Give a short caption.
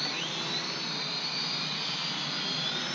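Helicute H818HW quadcopter's motors and propellers whining in flight.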